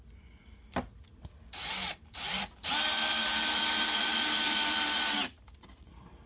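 Craftsman cordless drill driving a 2-inch star-drive deck screw into wood: a click, two short bursts of the motor, then a steady run of about two and a half seconds that stops abruptly.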